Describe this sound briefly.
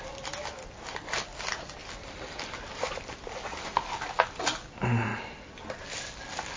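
Thin plastic bag crinkling and rustling as it is handled and pulled off a plastic bulb-shaped security camera.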